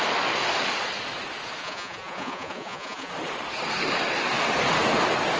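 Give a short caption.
Small sea waves washing and breaking on the shore.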